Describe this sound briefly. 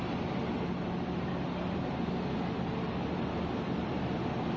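Electric locomotive standing at the platform, its machinery giving a steady running noise with a low hum.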